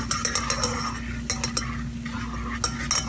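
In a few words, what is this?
whisk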